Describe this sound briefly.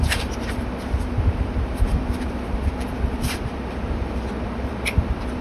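Paper handling: hands rustling and smoothing journal pages and photos on a desk, with three light, sharp ticks spread through.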